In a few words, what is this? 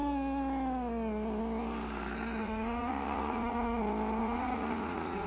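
cat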